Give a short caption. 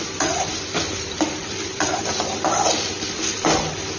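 Perforated steel ladle scraping and clinking against a stainless steel pan as it stirs chopped onions sautéing in hot oil, over a steady sizzle.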